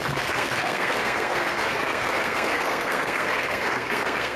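Audience applauding, many hands clapping together. It starts suddenly and stays at an even level.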